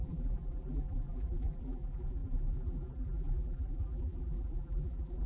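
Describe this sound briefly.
Road and engine noise heard inside a vehicle's cabin while driving at about 75 km/h, a steady low rumble.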